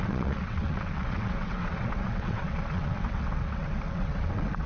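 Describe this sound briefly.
Steady wind rumble on the microphone over the hiss and faint crackle of bicycle tyres rolling on a wet crushed-limestone trail.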